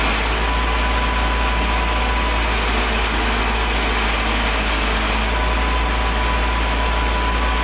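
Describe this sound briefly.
An engine idling steadily, with a faint high steady tone that comes and goes several times.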